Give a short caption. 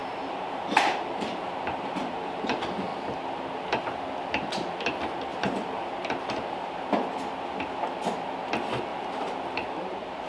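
Sheet steel being cut on a hand-lever bench shear: irregular sharp metallic clicks and snaps.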